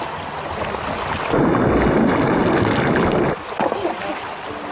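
Shallow river water rushing over stones, a steady rushing noise that grows louder for about two seconds in the middle, with a single sharp knock near the end.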